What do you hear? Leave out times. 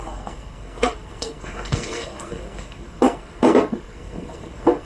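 Handling noise from an Ares Thompson 1928 airsoft replica with its drum magazine fitted.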